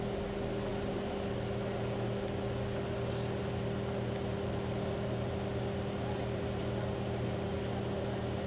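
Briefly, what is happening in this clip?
Cabin sound of a 2002 Blue Bird CS transit bus with a Cummins ISC inline-six diesel and Allison B400R automatic: the engine and driveline running with a steady hum.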